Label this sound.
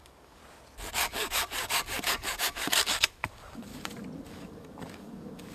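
raking leaves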